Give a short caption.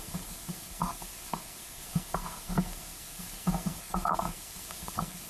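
Footsteps on a wooden plank boardwalk.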